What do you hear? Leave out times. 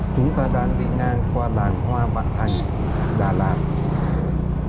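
Ride-along sound of a 2005 Honda Future Neo motorcycle cruising through town: steady engine hum mixed with wind and road noise.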